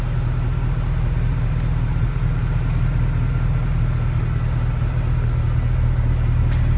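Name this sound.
car engine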